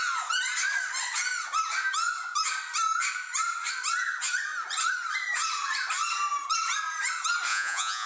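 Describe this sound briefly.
A litter of three-week-old Jamthund (Swedish Elkhound) puppies whining and squealing together: many short, high cries that rise and fall, overlapping without a break.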